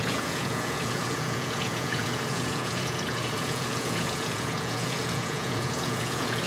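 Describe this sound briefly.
Bathroom sink tap running in a steady stream, left on while the water is still warming up from cold.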